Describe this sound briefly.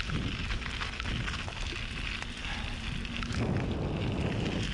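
Wind rushing over the microphone and mountain bike tyres rolling on the trail during a fast downhill ride, with a heavy rumble.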